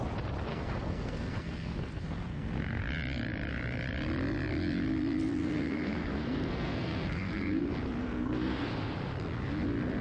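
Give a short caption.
Motocross bike engine racing, heard close from an onboard camera: the pitch rises and falls again and again as the throttle is opened and closed, over steady noise.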